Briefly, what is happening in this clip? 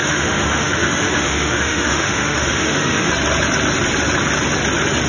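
Dal washing machine running steadily: an even machine drone from its motor-driven shaft, mixed with water rushing through the stainless steel trough and pouring out beneath it.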